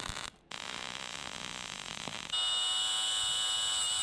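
MIG welder crackling as a steel pipe is welded onto a steel bracket plate, with a brief break about half a second in. About two and a half seconds in, a cordless drill starts boring into the tractor's steel cab frame with a steady, high whine, louder than the welding.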